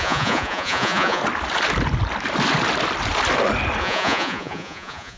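Wind rushing over the microphone, with rustling and low knocks from the camera being handled; the noise dies down near the end.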